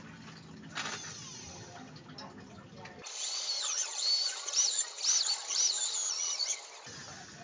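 Electric hand drill boring into the end of a teak knife handle, starting about three seconds in and running for about four seconds as a high-pitched whine that wavers up and down. Before it, quieter handling of the wood.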